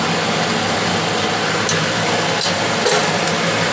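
Steady low hum and hiss of background room noise, with a few faint clicks between about two and three and a half seconds in.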